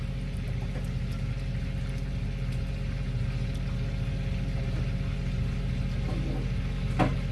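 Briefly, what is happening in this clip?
Pineapple juice pouring from a can onto raw chicken pieces in a glass bowl, a steady trickle over a low electrical hum.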